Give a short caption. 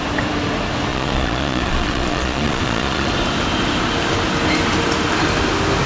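Steady low rumble of a vehicle in motion, with a faint hum running through it.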